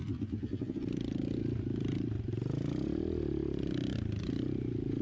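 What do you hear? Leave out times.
Apollo RFZ 125cc pit bike's single-cylinder four-stroke engine running at low revs, its note rising and falling as the throttle is worked on and off. Scattered knocks and rattles from the bike jolting over rough ground.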